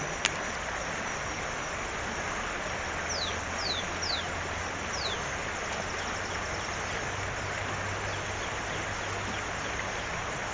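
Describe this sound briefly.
Riverside outdoor ambience: a bird gives two runs of short, quick descending whistles over a constant hiss and a high, pulsing insect trill.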